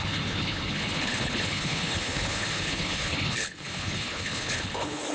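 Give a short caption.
Boxford BUD lathe running as a parting tool cuts into a spinning brass workpiece to part it off.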